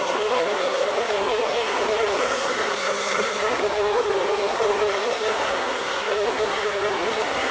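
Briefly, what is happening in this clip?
Hand-held hair dryer fitted with a diffuser, running steadily: a continuous rush of air with a steady motor whine.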